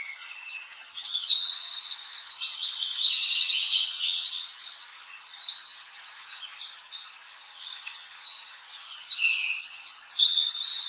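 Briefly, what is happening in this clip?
Birds calling and singing: high chirps and fast trills that come in several bouts.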